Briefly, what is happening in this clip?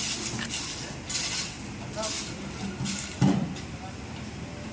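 Distant voices and short scraping noises around a road-work site.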